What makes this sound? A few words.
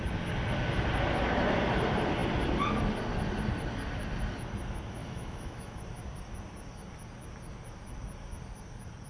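siren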